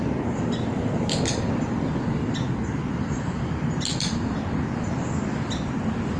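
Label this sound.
outdoor ambience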